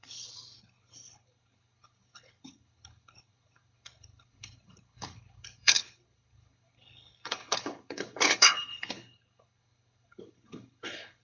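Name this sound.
gun parts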